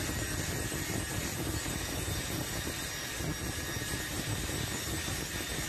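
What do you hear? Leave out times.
Angle grinder disc grinding the steel of a knife blade being shaped from an old file, a steady harsh grinding with a high whine.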